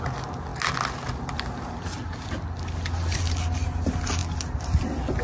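ZIP System flashing tape crinkling and crackling as it is stretched and pressed by hand onto a window's top flange, with a sharper crackle about half a second in. A low hum runs beneath it in the middle.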